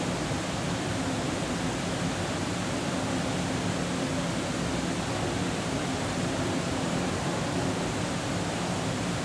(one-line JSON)
{"title": "Cl. Barranquilla #53 - 108, Medellín, Aranjuez, Medellín, Antioquia, Colombia - Fuente UdeA", "date": "2022-09-02 13:48:00", "latitude": "6.27", "longitude": "-75.57", "altitude": "1464", "timezone": "America/Bogota"}